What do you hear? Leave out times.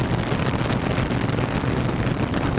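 Multirotor camera drone's propellers and motors humming steadily, with wind rushing over the microphone.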